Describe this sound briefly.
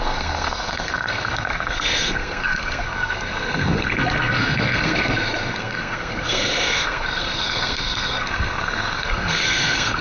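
Scuba diver breathing through a regulator underwater.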